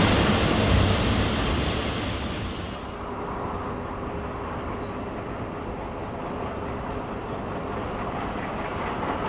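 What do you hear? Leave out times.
Coal-fired steam locomotive 5910 passing close by, steam hissing over the rumble of the engine and tender.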